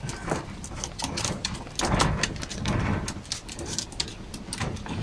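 Puppy eating dry kibble from a bowl: quick irregular crunches and small clicks of kibble against the bowl.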